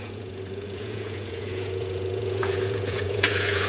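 Steady low hum of an electric oven's fan, just switched on to preheat. Crumble topping is scattered by hand onto sliced apples in a glass baking dish, rustling briefly twice in the second half.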